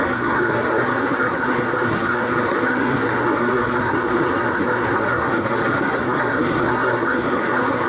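Steady mechanical rumble of running rock-tumbling machinery, with a high steady hum over it and no change in level.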